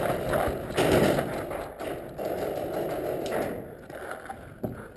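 Sped-up helmet-camera sound of a paintball player on the move: a rumbling jumble of scuffs and knocks, with a few sharp thumps.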